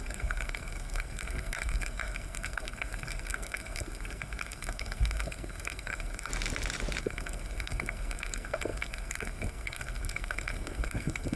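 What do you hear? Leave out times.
Underwater ambience heard through a submerged camera: a steady, irregular crackle of sharp clicks over a low rumble of moving water.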